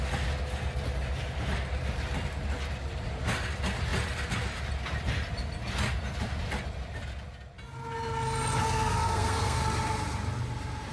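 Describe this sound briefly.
Freight train passing at close range.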